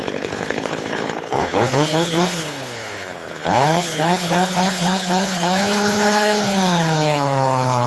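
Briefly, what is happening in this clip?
Husqvarna 445 50cc two-stroke chainsaw revving up and ripping lengthwise through a log. The engine note drops under load and rises again in short surges during the cut.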